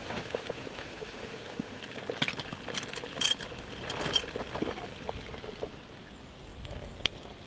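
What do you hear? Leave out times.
A wood-fired Kelly kettle boiling, with frankfurters sizzling in a pan on the hobo stove on top of it. A few sharp metal clinks from mugs and lids come through now and then.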